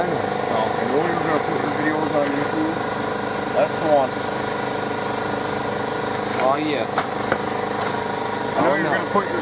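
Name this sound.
motor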